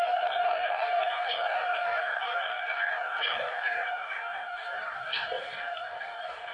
Polder / Shitty Listener - Polder & Shitty Listener
Track Recorded first in RosiÃ¨res aux Salines in France, replayed again in Berlin, in Jason's olympus recorder area, late after the amazing Feuerrote Blume projection.
Berlin, Germany